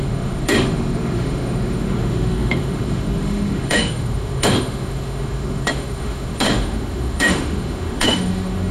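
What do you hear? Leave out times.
Hammer striking a steel Kenter shackle to tap its parts into place in the chain link, with sharp metallic clinks.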